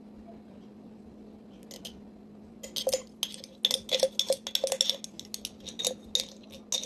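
A quick run of glassy clinks and taps as a spatula works against a glass syrup bottle while chocolate syrup is scraped out over a glass baking dish. The clinks start about three seconds in and keep coming, irregularly, until near the end, over a steady low hum.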